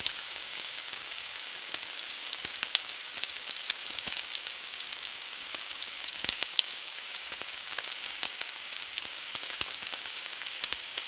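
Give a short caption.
An egg frying in a hot pan: a steady sizzle with frequent sharp crackles and pops.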